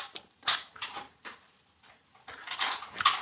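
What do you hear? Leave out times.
Knife chopping on a plastic cutting board: irregular runs of quick knocks with short pauses as tomatoes are diced.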